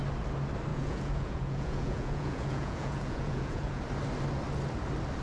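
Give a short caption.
Passenger ferry under way: its engine drones with a steady low hum while water rushes along the hull and wind buffets the microphone.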